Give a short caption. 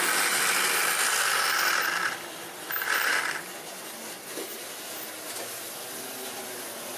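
Model railway train hauling a long rake of goods vans, running steadily along the track. It grows louder as the vans pass close by.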